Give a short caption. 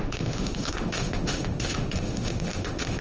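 A deck of oracle cards being shuffled by hand: a continuous run of quick, irregular card clicks and flutters.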